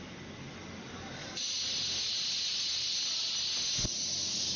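A steady high hiss starts suddenly about one and a half seconds in and runs on. About four seconds in comes a single sharp click as the blown fuse is pulled out of the motorcycle's fuse box with pliers.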